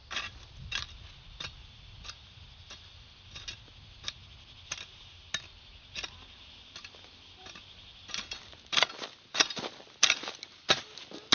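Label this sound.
hoe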